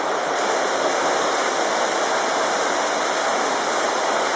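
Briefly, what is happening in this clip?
Steady rushing wash of water from swimmers splashing through a freestyle race.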